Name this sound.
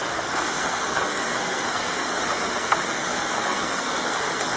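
rain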